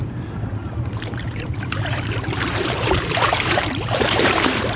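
Water splashing and sloshing as a spring Chinook salmon, held by the tail at the side of the boat, kicks in the river while it is released. The splashing gets busier from about two seconds in, over a low steady hum.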